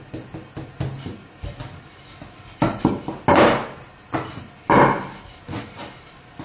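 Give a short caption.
Wooden rolling pin working dough on a wooden pastry board: scattered knocks and clicks of wood on wood, with three louder knocks.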